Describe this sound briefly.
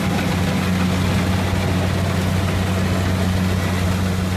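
Engine of a tracked rice combine harvester running steadily as it harvests, a low hum that holds one pitch.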